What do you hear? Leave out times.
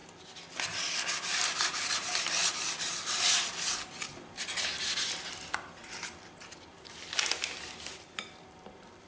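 A buttered paper towel rubbed around the inside of a baking pan, in several loud rustling bursts. Before that, a spatula folds thick chocolate batter in a glass bowl, faintly.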